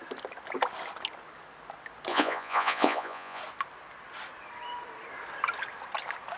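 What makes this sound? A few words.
water splashing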